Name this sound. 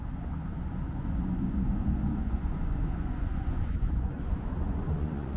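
traffic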